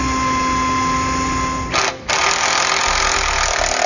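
Cordless drill with a 5/32-inch bit running at a steady whine while drilling a pilot hole. About two seconds in it stops with a click, then runs again with a rougher, noisier sound as a number 12 self-tapping screw is driven in to mount the breakaway battery box.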